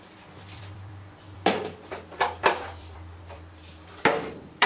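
Sheet-metal cover panels from a copier finisher clanking as they are handled and set down, about five sharp metallic knocks and clatters.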